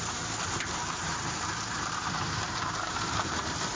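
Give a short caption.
Tractor running under load with a PTO-driven Kellfri WKL180 flail mower chopping through reeds and willow brush, a loud steady noise that does not let up.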